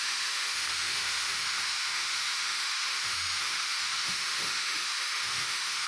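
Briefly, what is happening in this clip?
Chicken pieces and minced garlic frying in hot oil in a pan: a steady sizzle.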